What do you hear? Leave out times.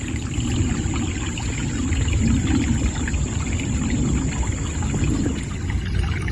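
Creek water flowing and trickling over rocks, a steady rush that swells gently now and then.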